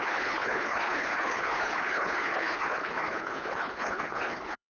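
Audience applauding steadily, easing slightly toward the end before cutting off abruptly.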